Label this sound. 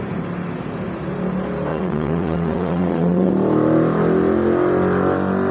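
vehicle engine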